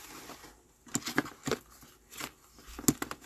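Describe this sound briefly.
Small cardstock colour swatches being gathered up and shuffled by hand: paper rustling.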